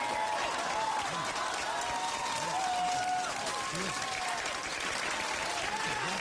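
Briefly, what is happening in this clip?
Studio audience applauding and cheering, with shouts and whoops rising and falling over the steady clapping.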